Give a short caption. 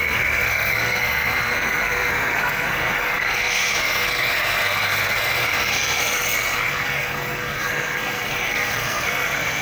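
Handheld gas torch on a yellow fuel cylinder burning with a steady hissing flame, heating copper pipe for brazing, over a steady hum.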